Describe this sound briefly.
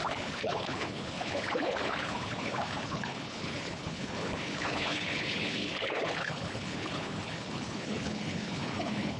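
River water sloshing and splashing in irregular bursts.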